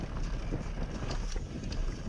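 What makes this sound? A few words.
mountain bike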